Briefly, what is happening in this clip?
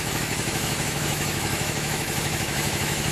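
Band sawmill ripping lengthwise through a large teak log: the machine and blade run in the cut with a steady, even drone that does not change.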